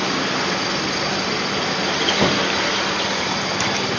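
A motor running steadily: an even hum with hiss. A light click comes about two and a half seconds in.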